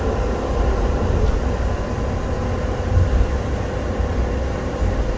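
Škoda ForCity Smart Artic tram running along its line, heard from inside the passenger cabin: a steady deep rumble with a thin, steady hum tone above it.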